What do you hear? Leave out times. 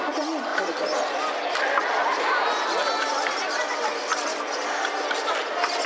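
Audience voices and chatter filling a sports hall, with scattered clicks and clatter from small humanoid fighting robots' servos and metal feet on the ring floor.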